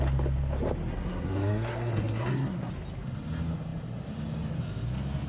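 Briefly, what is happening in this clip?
A 4x4's engine running at low speed under load as it crawls over an off-road obstacle, its note rising and falling with the throttle, with scattered knocks.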